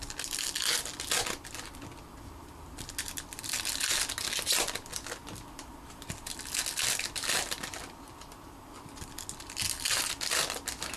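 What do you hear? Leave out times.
Foil trading-card packs of Donruss Optic basketball being torn open one after another.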